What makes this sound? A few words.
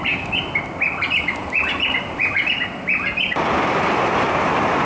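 bird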